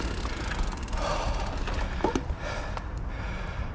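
A mountain biker breathing hard, with a couple of audible breaths, over a steady low rumble on the action camera's microphone and a few light clicks.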